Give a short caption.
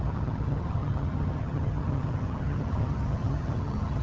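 Steady outdoor city ambience of distant road traffic: a constant low rumble under an even hiss, with a faint steady high tone.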